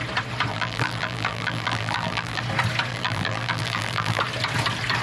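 A small electric motor humming steadily, with fast, uneven clicking over it.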